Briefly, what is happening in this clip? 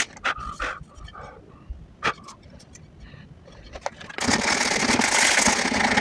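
Sandpaper rubbed by hand along an old turned wooden furniture part, sanding off old grime.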